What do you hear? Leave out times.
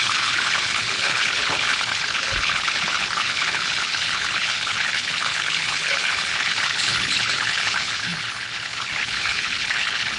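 Breaded chicken pieces deep-frying in hot oil in a stainless steel pot: a steady, even sizzle of bubbling oil. A few faint knocks come from metal tongs and a wire skimmer against the pot as the pieces are turned and lifted out.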